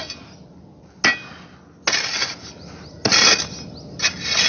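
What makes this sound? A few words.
hoe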